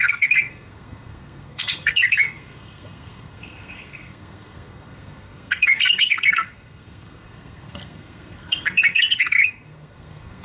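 White-eared bulbul singing: five short phrases of quick warbled notes, each under a second long, a few seconds apart.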